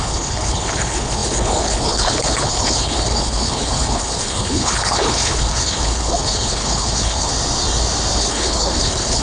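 Steady chirring of crickets and other insects at dusk, with a few brief faint clicks about two and four and a half seconds in.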